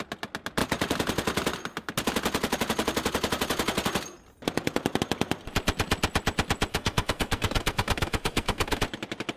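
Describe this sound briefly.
Mounted machine gun firing long bursts of rapid, evenly spaced shots. Several bursts are separated by short pauses.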